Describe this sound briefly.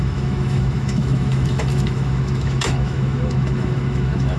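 Steady low drone inside an Airbus A330 cabin while the airliner sits parked at the gate.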